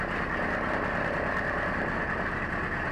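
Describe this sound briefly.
A B-25 Mitchell's Wright R-2600 radial engine being started.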